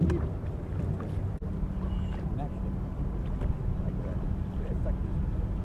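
Steady low drone of a fishing boat's motor running, with one sharp knock a fraction of a second in.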